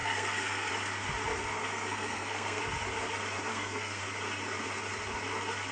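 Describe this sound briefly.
Built-in coffee grinder of a Philips EP1220 bean-to-cup espresso machine running steadily with a low motor hum. This is its first grind with the grinder still empty of beans, so it grinds too little coffee for the first cup.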